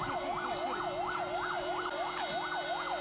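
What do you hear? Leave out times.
Several emergency-vehicle sirens sounding at once.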